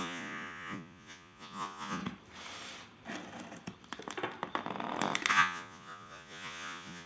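Kershaw pocket knife slitting the packing tape on a cardboard shipping box, then the tape tearing and the cardboard flaps being pulled open: a run of irregular scrapes, rustles and small clicks, loudest about five seconds in.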